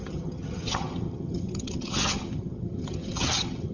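Two short, crisp crunches of fresh green stems about a second apart, after a faint click.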